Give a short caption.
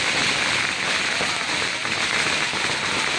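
Loud, steady din of a packed street crowd, thick with rapid crackling and no clear single voice.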